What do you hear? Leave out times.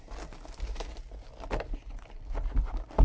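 Clear plastic shrink-wrap being torn and crumpled by hand as sealed trading-card boxes are unwrapped: a few light clicks.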